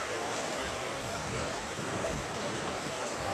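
Steady wash of splashing water from a dense pack of swimmers churning through open water at front crawl.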